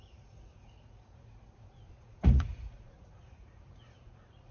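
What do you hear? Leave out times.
Outdoor ambience with a steady low hum and faint, scattered bird chirps.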